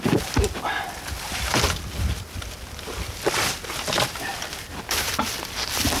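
Footsteps crunching on thin snow and the rustle and crackle of cut evergreen boughs being handled and set down, with a few sharp snaps of twigs at irregular moments.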